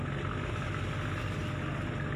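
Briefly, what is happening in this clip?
Steady low drone of a harbour ferry's engine heard from on board, an even hum that does not change, with a rushing hiss of water and wind over it.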